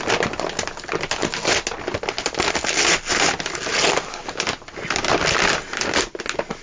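An Amazon shipping envelope being handled and opened by hand, with irregular crinkling and rustling of the packaging in bursts of varying loudness.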